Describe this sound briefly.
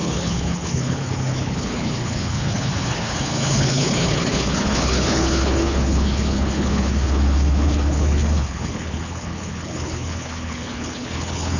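A motor vehicle passing close by.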